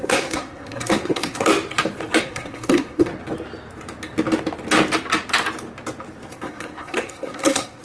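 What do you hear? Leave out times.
Irregular sharp plastic clicks and snaps from an ASUS Eee PC 701SD netbook's case as its top-case clips are pried loose and the panel is lifted.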